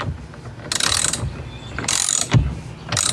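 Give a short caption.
Hand ratchet with an extension and socket turning the steering wheel's centre nut onto the column. A few single metallic clicks come first.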